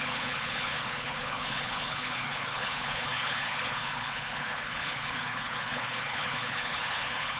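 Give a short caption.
Claas Jaguar 940 self-propelled forage harvester running under load while chopping grass: a steady, unbroken machine drone with a whine over it.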